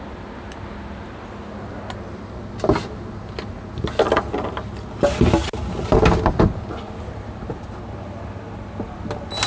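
A few short knocks and clatters as a plastic transfer-switch box is handled and pressed against the wall. Near the end a cordless drill starts driving a screw into it, its motor spinning up with a rising whine.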